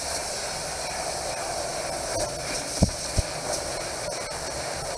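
KYSON 2000 W fiber laser cutting 16-gauge stainless sheet, with a steady hiss as the head runs the cut. Two short low thumps come a little past halfway, about a third of a second apart.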